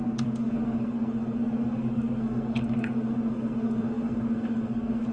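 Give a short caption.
Steady low electrical hum, with a few light taps and clicks as half and half is spooned from a measuring spoon into raw eggs in a plastic bowl.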